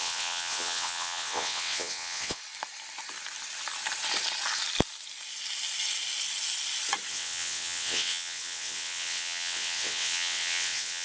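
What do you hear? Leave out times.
Pork chops frying in a non-stick frying pan.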